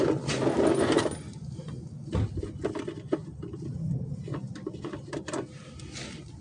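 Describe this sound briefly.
Handling and working noise under a car: scattered light clicks, taps and rustling.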